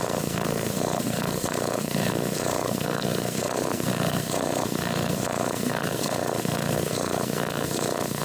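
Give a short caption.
Kitten purring softly and steadily.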